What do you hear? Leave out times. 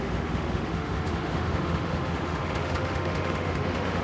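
A CC 201 diesel-electric locomotive passes close with its diesel engine running in a steady low hum.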